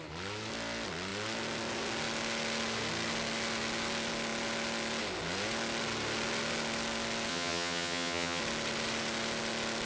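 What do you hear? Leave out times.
Car engine held at high revs during a tyre-smoking burnout.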